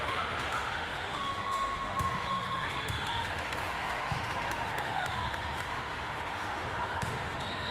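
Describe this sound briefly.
Volleyballs being struck and bouncing against a steady din of indistinct voices and shouts in a large, echoing sports hall, with a few short high whistle blasts now and then.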